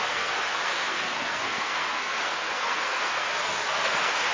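Steady, even hiss of distant city traffic across a wide square.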